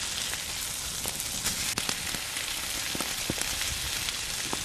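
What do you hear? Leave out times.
Food frying on a hot stone grill over a wood fire.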